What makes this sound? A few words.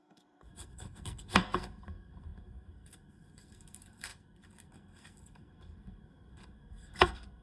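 knife chopping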